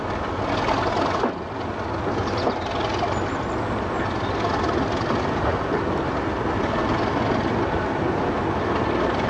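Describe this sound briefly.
A diesel-hauled train heard from an open carriage window: the English Electric V12 engine of a Class 37 locomotive working steadily as the train pulls away, with the coach wheels running on the rails.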